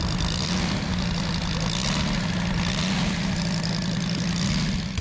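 Moki 250 radial engine of a giant-scale RC F4F Wildcat running steadily at low throttle as the model taxis, its propeller turning.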